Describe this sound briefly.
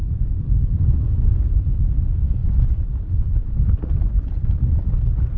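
Wind buffeting a GoPro action camera's microphone as a mountain bike rolls downhill on a dirt and grass trail.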